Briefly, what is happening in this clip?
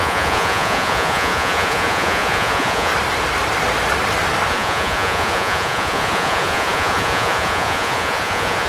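Boise River in spring flow, rushing and splashing through a shallow riffle around a half-submerged log: a steady, even rush of water.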